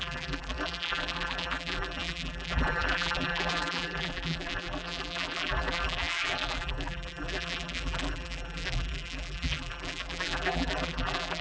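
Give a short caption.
Mountain bike rolling over a rough, rocky trail.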